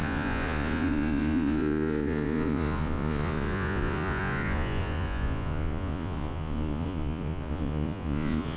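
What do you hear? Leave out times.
Motorcycle engines under way.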